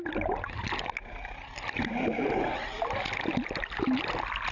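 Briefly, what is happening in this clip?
Water splashing and gurgling around a camera held underwater.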